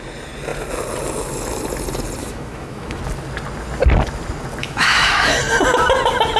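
Broth slurped from a bowl held right up to a lapel microphone, a soft hiss lasting about two seconds. A single low gulp follows about four seconds in, then a woman laughs.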